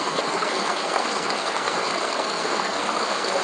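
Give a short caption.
A fast, shallow mountain stream rushing and splashing over rocks and boulders: a steady, even rush of water.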